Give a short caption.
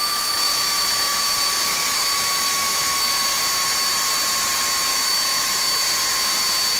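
Handley Page Victor K2's Rolls-Royce Conway turbofans running on a ground run: a loud, steady rushing roar with a high whine.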